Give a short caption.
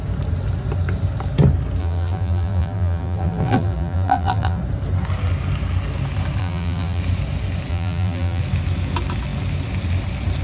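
Portable gas burner running with a steady low roar under a metal hot sandwich maker full of breaded shrimp frying in oil, while the maker is handled and flipped with scattered sharp metal clacks and knocks. A fine hiss of frying oil comes up in the latter part.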